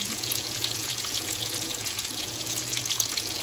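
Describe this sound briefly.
Strips of raw bacon frying in a nonstick skillet: a steady sizzle of bubbling fat with many small crackles and pops.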